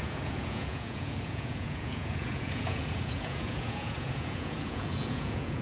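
Steady low rumble of street background noise, typical of traffic passing a market, with faint voices mixed in.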